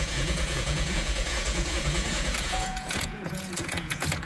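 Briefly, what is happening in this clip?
Chevrolet Cruze 1.4L turbo four-cylinder idling unevenly, misfiring with an injector connector left unplugged.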